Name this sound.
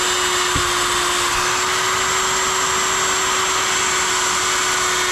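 electric drill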